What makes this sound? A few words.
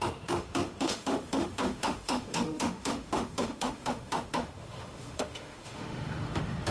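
hammer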